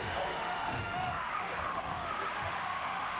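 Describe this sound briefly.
Game sound in a basketball gym: many spectators shouting and talking over each other, with a basketball bouncing on the hardwood floor during play.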